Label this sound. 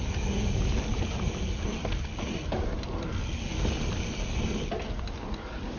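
bicycle hub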